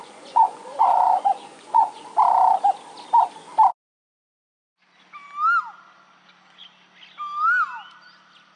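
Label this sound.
dove and koel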